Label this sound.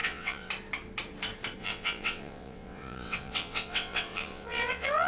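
parakeet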